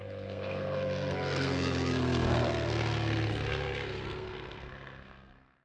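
Piston-engined propeller aeroplane flying past: the engine swells, peaks about two and a half seconds in, then fades with its pitch dropping as it passes, and cuts off suddenly about five and a half seconds in.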